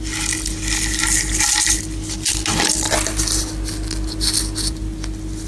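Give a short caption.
Slime and clay being handled and mixed in a glass dish: crackling with a few sharp clicks.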